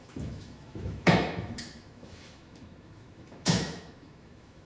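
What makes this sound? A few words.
dartboard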